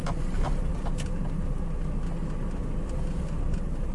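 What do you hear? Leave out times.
Engine and road noise heard inside a moving car's cabin: a steady low rumble.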